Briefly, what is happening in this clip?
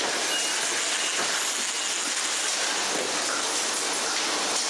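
Beverage bottling production line machinery running: a loud, steady hiss and clatter.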